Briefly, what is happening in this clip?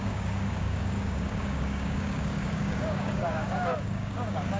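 Car and motorcycle engines labouring up a very steep road, a steady low drone.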